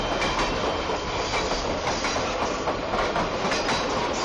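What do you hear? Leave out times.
A RoadRailer train of Triple Crown highway trailers riding on rail bogies rolls past close by. Its steel wheels make a steady loud rumble, with rapid clickety-clack over the rail joints.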